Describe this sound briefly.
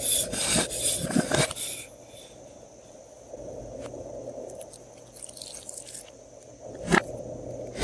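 Thick slime pouring softly from a cup into a glass baking dish.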